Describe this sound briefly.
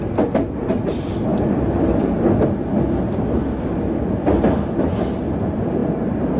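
JR West 207 series electric train running along the line: a steady rumble from the running gear.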